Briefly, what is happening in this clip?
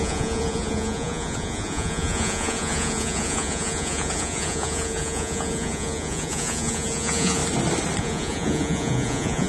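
Volvo EC480DL crawler excavator running under load, its diesel engine and hydraulics giving a steady droning hum.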